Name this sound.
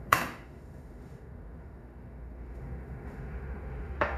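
potter's wheel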